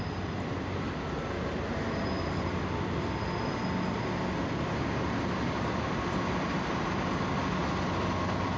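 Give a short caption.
Pielstick diesel engine of an Alsthom diesel-electric locomotive hauling a passenger train past at low speed.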